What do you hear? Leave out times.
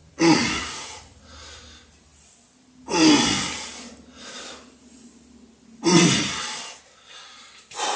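A man breathes hard from the effort of squats holding a cinderblock.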